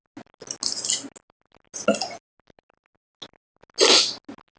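Packaging rustling and crinkling as small items are handled and taken out of a cardboard box, in a few short bursts, the loudest about four seconds in.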